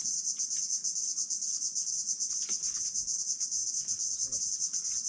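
Loud, steady high-pitched insect chorus: a shrill, continuous buzz with a fast, even pulse. A few faint clicks sound beneath it.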